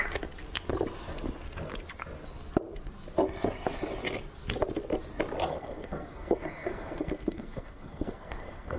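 Close-miked eating sounds: chewing and sucking soft roasted beef bone marrow, with many wet mouth clicks and smacks. A metal spoon scrapes marrow out of a piece of bone.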